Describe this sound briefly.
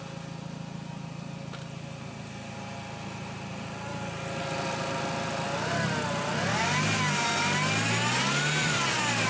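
A VW Polo GTI's 1.8T turbo four-cylinder engine idles with a steady whine.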